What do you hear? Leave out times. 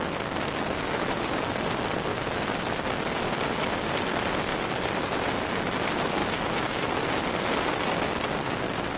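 Ginetta race car at speed on track, heard from inside the open cockpit.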